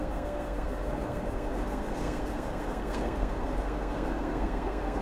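Small polishing stone rubbing on the steel tip of a katana blade, a steady soft scraping, as the yokote line is ground in to separate the point from the rest of the blade.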